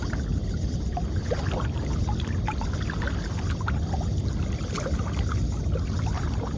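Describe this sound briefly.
A Ryobi Smurf 1000 spinning reel cranked steadily to retrieve a cast lure, its faint ticks and clicks scattered over a steady low rush of wind and water.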